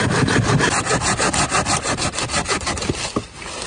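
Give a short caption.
Dry reed stems rustling and crackling as they are pushed into a reed thatch.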